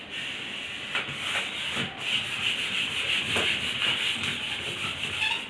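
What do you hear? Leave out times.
A whiteboard being wiped clean by hand, a dry rubbing swish rising and falling with each back-and-forth stroke.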